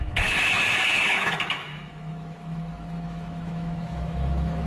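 Toshiba AW-A750ST top-load washing machine on spin: the motor and belt run but the tub does not turn, with a loud harsh clacking for about a second and a half, then a quieter steady motor hum, with the clacking returning at the very end. The noise comes from the stripped plastic clutch gear set slipping freely.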